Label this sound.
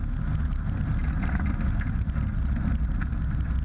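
aircraft engine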